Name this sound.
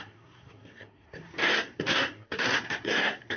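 pipe rubbing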